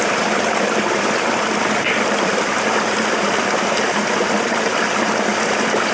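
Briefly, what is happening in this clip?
Steady, even rush of running water, like a small stream.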